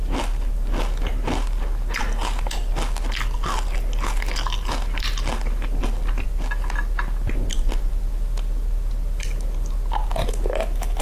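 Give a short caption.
Close-up chewing of oranda, a Korean snack of puffed bits stuck together with hardened syrup: a rapid run of crisp crunches.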